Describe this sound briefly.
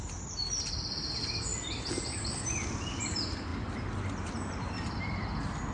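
Woodland songbirds chirping and singing.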